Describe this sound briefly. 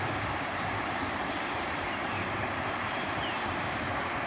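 Floodwater rushing in a continuous flow over a submerged low road bridge, with gusts of wind rumbling on the microphone.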